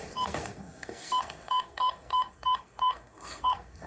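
Cobra microTALK walkie-talkie beeping as its channel button is pressed over and over to step through the channels. About nine short, identical beeps, most of them in a quick run in the middle.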